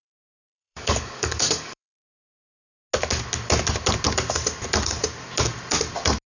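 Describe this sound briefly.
Typing on a laptop keyboard: runs of quick key clicks that stop dead for short silent spells several times.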